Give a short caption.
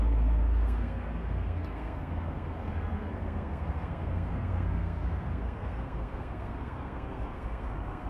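City street ambience of road traffic.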